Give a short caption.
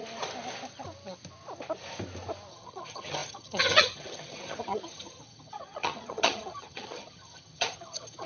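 A flock of domestic chickens and roosters clucking as they peck at scattered feed, in many short, irregular calls.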